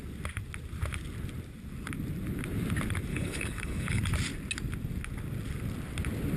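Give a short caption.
Wind rushing over a GoPro's microphone as a skier runs down deep powder.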